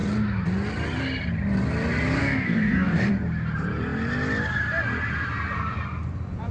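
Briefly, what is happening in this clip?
Ford Mustang spinning donuts.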